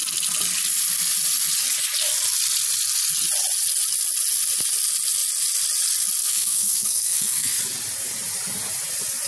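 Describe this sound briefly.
Kitchen faucets turned on, with water running steadily into a stainless steel double sink and down the drain to test a resealed basket strainer for leaks.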